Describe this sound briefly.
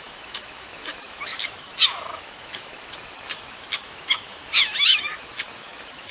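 Red fox pups calling from inside their den: a scattered string of short, faint, high squeaks and whines.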